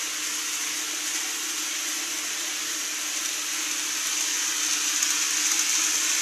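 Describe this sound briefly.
Micro Ace N-gauge model of a Sotetsu commuter train running over a model truss bridge.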